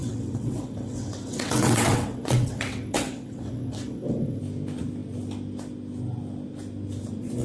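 A deck of playing cards being shuffled by hand in an overhand shuffle: soft scattered flicks and taps of cards, with a louder rush of cards about one and a half seconds in.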